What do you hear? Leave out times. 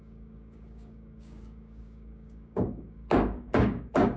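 Wooden mallet knocking a wooden ceiling board up into place.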